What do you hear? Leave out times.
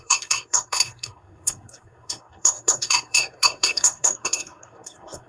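Metal spoon clinking and scraping against a ceramic bowl, scooping up the last of the cereal and milk, in several quick runs of clinks.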